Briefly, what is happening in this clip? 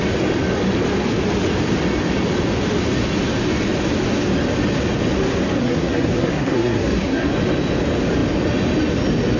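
A mixed freight train's cars rolling past: a steady, loud rumble of steel wheels on the rails, with the rattle of autoracks, boxcars and covered hoppers going by.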